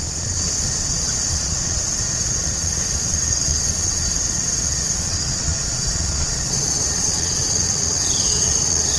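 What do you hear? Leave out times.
Steady high-pitched chorus of insects in the woods, with irregular low thumps and rumble on the microphone through the first two-thirds.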